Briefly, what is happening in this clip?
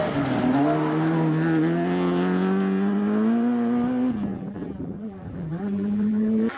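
Rally cars on a gravel stage, engines revving hard. The pitch climbs through each gear and drops sharply at every gear change or lift, several times over.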